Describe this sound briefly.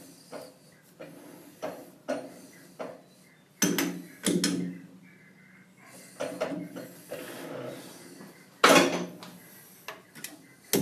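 Scattered knocks and taps as a part is dialled in by hand in a lathe's four-jaw chuck with a dial indicator.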